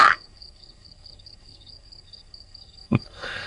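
The last syllable of a man's speech, then a quiet pause under faint, steady high chirping of night crickets. About three seconds in comes a short vocal sound, followed by a soft breath.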